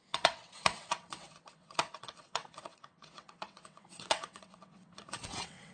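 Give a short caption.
Handling noise from hands moving a clear plastic sheet and a paper note: many irregular clicks, taps and rustles.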